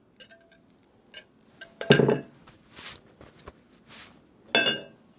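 A clear mixing jug clinks lightly against the rim of an enamelled cast-iron pan several times as the last of a thin batter is poured out. Two louder knocks follow, one about halfway through and one near the end.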